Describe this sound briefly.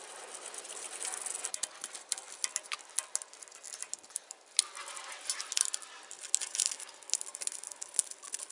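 Light scattered clicks and rattles of a plastic motor switch box and its wires being handled, as the wires are pulled out through the box to remove it.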